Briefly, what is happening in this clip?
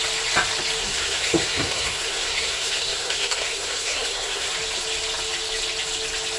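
Whole parrot fish frying in hot oil in a stainless steel pan.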